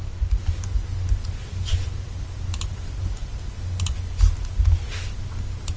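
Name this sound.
computer keyboard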